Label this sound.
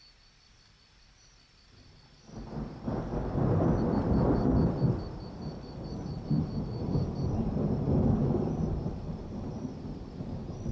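thunder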